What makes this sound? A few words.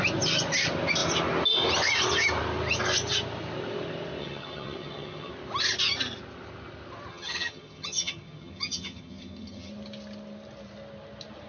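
animal calls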